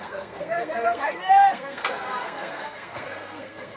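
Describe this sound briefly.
People's voices talking.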